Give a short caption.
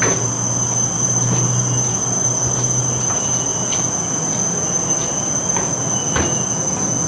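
Chorus of forest insects: a steady high shrill with a pulsing, even higher tone above it, and a few faint knocks.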